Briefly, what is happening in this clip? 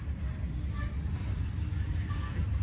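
Freight train rolling past, a steady low rumble with short high squeaks scattered through it.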